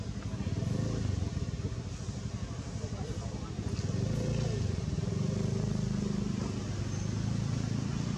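Indistinct human voices, with a low motor-like drone running underneath.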